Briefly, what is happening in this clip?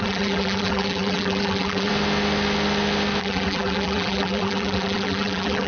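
Small aircraft engine running steadily at cruise power in flight.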